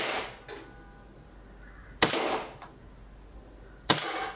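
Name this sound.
BB pistol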